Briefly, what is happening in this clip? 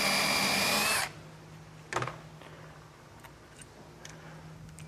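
Handheld power drill working on a wooden hull plank as it is fastened at the stem: two quick blips.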